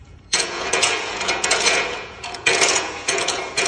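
A metal layout tool scraping and sliding over steel in about five strokes, each starting with a sharp knock.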